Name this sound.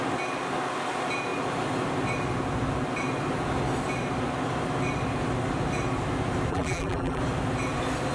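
commuter train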